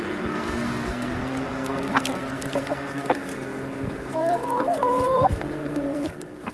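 A flock of hens clucking and murmuring close by, with one louder drawn-out call about four seconds in.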